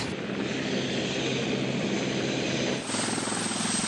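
Steady drone of an aircraft engine, with a low hum and a fine, even pulsing.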